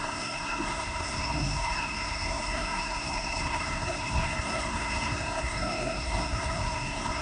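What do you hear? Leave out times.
Child's battery-powered ride-on toy motorcycle running with a steady high whine of several pitches that wavers slightly.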